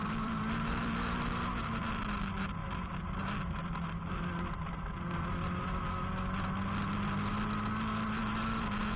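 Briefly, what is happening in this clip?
Citroën Saxo rally car's engine driven hard, heard from inside the cabin: its note climbs as the revs rise and drops back at each gear change or lift, over and over through the stretch.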